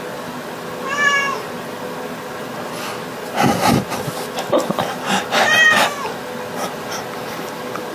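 Black house cat meowing twice, short calls a few seconds apart, with scuffs and sharp knocks between them as it clambers from a stepladder up against a wooden shelf; the loudest sound is a single sharp knock about halfway through.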